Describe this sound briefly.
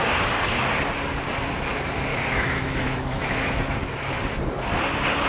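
Onboard sound of an electric FPV flying wing in flight: a loud rush of wind over the microphone with the brushless motor and propeller's faint steady hum.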